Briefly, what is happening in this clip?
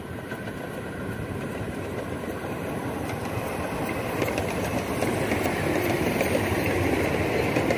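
Miniature ride-on passenger train running past on its track.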